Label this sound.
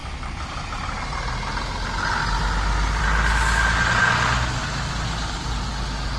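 bus engine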